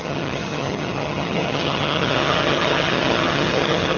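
Road traffic: a vehicle engine running close by over a steady traffic hum, growing a little louder about halfway through.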